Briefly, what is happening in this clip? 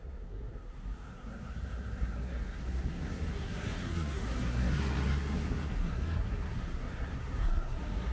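Road traffic on a multi-lane city road, with cars passing one after another.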